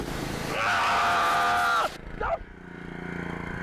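Pressure washer jet hissing for about two seconds, then cutting off abruptly, with a man's long held yell over the spray. A short cry follows, then the machine's steady low running hum returns.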